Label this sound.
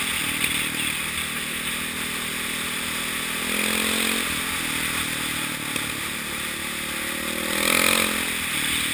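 motorcycle engine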